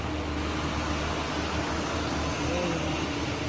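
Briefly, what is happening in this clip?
Road traffic passing close by.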